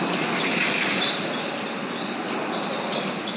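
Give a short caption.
Wheels rolling over street pavement.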